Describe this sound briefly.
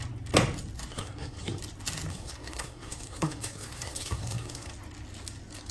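Pieces of onion being handled and dropped into a pot of water.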